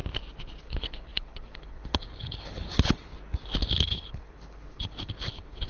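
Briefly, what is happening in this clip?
Handling noise on a clip-on microphone.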